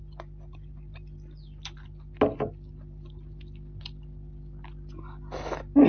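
Close-miked eating sounds: chewing with small wet mouth clicks, a pair of louder smacks about two seconds in, and the loudest burst near the end as a handful of curry-mixed rice goes into the mouth by hand. A steady low hum runs underneath.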